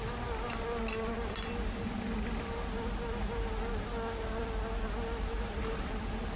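A flying insect buzzing close by: a steady hum whose pitch wavers slightly.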